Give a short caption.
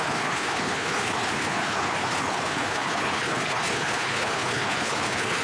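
Rushing water of a rocky forest stream and its falls: a loud, steady, even rush.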